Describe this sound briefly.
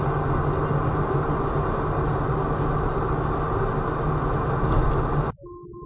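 Steady engine and tyre noise of a moving car heard from inside the cabin.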